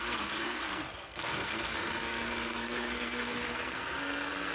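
Black+Decker countertop blender running on pulse, churning frozen berries: a short break about a second in, then a longer steady run, its motor pitch wavering at first and then holding. Only the pulse setting is working and the mix is too thick, short of liquid.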